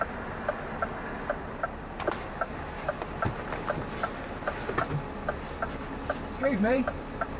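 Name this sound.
turn signal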